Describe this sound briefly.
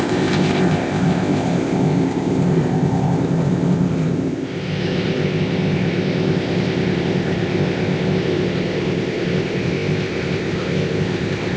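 A straw-blowing bale chopper and the engine driving it running steadily under load, shredding straw and blowing it out the spout.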